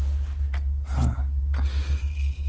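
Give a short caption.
Soft rustling, scraping and small clicks of something being handled close to the microphone, over a steady low hum.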